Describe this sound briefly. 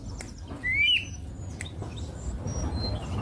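Hill blue flycatcher singing in short bursts of high, quick whistled notes that slide up and down, with sharp knocks and wing flutters between phrases as it moves about the cage.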